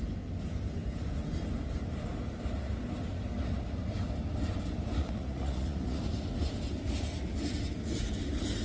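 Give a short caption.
Freight train of autorack cars rolling past close by: a steady low rumble of steel wheels on the rails.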